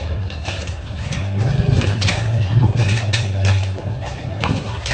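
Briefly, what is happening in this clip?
Rottweiler eating from a stainless steel bowl: irregular crunching and clicking of kibble and the dog's mouth against the metal bowl.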